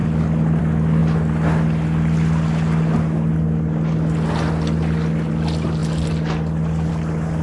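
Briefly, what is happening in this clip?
A steady low mechanical hum, unchanging throughout, under wind on the microphone and the wash of sea water.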